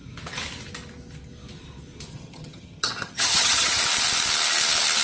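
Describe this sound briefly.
Loose steel bolts and hand tools clinking and rattling as they are picked up.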